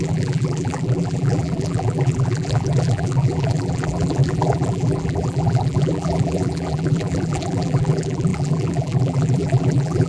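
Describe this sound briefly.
Liquid bubbling steadily inside a large glass flask.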